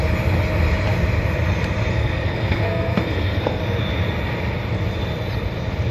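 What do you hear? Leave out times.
Freight train of hopper wagons hauled by an Alstom electric locomotive, rolling along the rails and receding, its rumble fading gradually.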